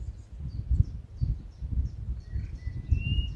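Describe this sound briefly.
Gusty wind rumble with birds chirping.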